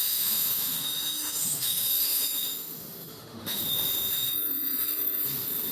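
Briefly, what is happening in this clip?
Freight train of autorack and open-top cars rolling past at close range, its steel wheels squealing in high, thin whines over the rumble of the cars.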